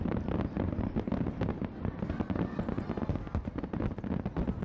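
Rapid barrage of aerial firework shells bursting, many booms and crackles overlapping in quick succession, easing off just before the end.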